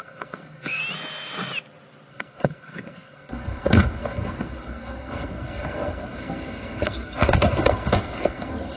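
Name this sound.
cordless drill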